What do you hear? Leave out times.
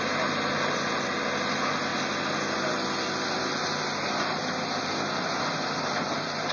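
Massey Ferguson 96 backhoe loader's diesel engine running steadily while its boom works, with a few brief knocks.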